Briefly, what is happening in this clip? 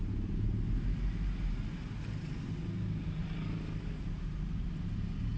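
Toyota Celica ST205's turbocharged 3S-GTE four-cylinder engine and its freshly repaired exhaust, heard from inside the cabin while driving in slow traffic: a steady low drone that rises and falls with engine speed.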